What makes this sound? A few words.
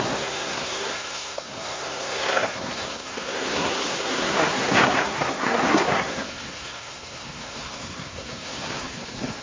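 snow scraping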